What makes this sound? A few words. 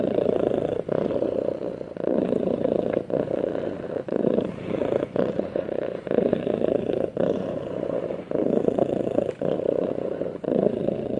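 cat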